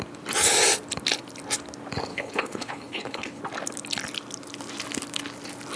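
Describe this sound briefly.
Close-miked chewing of smoked pork and rice.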